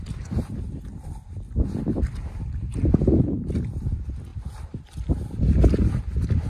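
Snow boots walking through wet, sticky mud and puddles, a squelching step again and again at a walking pace.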